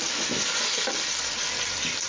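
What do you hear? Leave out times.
Nopales frying in hot oil in a clay cazuela: a steady sizzle.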